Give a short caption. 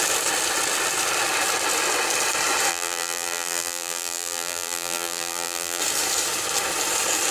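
Sausage sizzling in a frying pan, a steady hiss.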